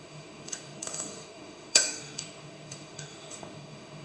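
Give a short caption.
A metal spoon clinking and scraping against a white ceramic soup bowl while eating.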